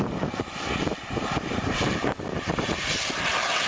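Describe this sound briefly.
Radio-controlled model aircraft engine running.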